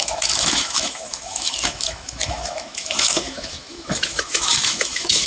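Scattered faint crunches and clicks of macaques picking food off dry leaf litter and eating peanuts.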